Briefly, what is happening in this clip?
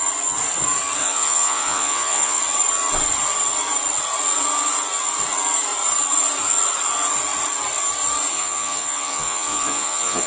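Vevor ultrasonic vinyl record cleaner running: a loud, steady, noisy hiss from the ultrasonic tank with a constant high whine over it.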